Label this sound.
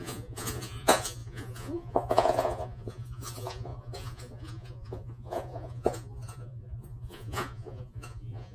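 toy doctor kit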